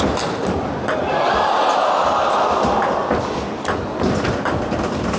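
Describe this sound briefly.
A fast table tennis rally.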